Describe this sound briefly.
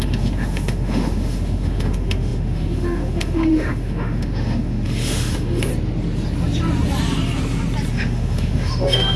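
Inside a MAZ-203 city bus under way: a low, steady engine and road drone.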